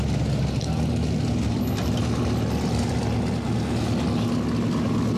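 Car engine idling steadily, a low, even running sound with no revving.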